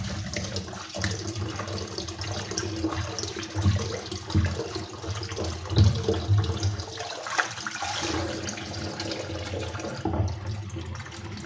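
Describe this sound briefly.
Tap water running and splashing as dirty canister-filter pads are rinsed under it.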